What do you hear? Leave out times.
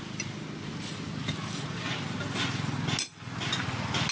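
Hand hammer striking a small steel chisel held on a leaf-spring axe head over a stake anvil: a handful of sharp, irregular metal-on-metal clinks, two of them much louder than the rest.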